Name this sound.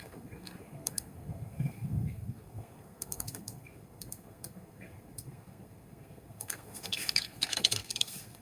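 computer keyboard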